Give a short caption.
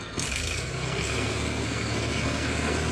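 Diesel tractor engine running steadily under load as it pulls a heavily loaded soil trolley.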